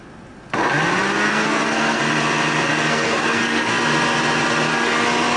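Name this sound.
blender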